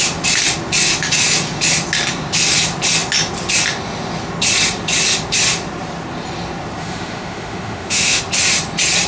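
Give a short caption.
Aerosol spray paint can hissing in many short bursts as black base coat is sprayed onto a welded steel frame.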